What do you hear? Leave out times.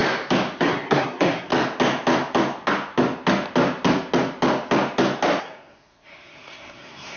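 Body hammer striking the steel door-skin hem flange against a hand-held dolly, folding the hem seam. There is one blow.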